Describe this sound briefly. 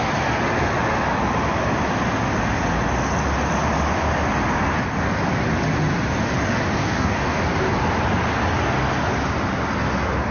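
Steady noise of busy multi-lane city road traffic, with a constant high hiss above it.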